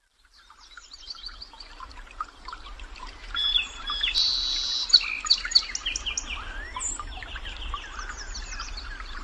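Several songbirds chirping and singing together, many short overlapping chirps and whistles, fading in from silence about half a second in over a faint low rumble.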